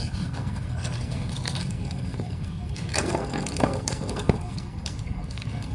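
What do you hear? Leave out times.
A cat scuffling and pawing around a plastic pipe on a concrete floor strewn with dry leaves: scattered light crackles and taps.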